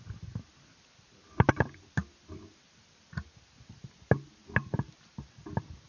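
Microphone handling noise from a podcast microphone and its stand being gripped and moved: irregular knocks, clicks and dull thumps, the loudest a little under one and a half seconds in and again past the middle.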